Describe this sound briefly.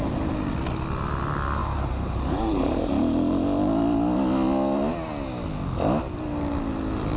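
Kawasaki KX250F single-cylinder four-stroke motocross engine revving hard and falling back again and again, the rider opening and closing the throttle and shifting through the gears, over a steady low rush.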